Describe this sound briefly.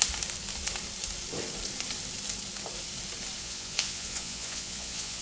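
Chopped onions sizzling in hot oil in a non-stick kadhai on a high gas flame, being sautéed until soft. A wooden spatula stirs them, with scattered scrapes and taps against the pan.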